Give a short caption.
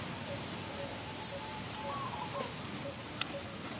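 Short, very high-pitched squeaks from a baby long-tailed macaque.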